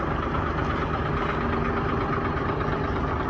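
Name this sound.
truck engine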